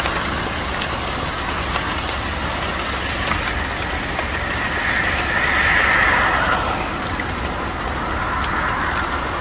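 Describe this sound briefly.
Road traffic.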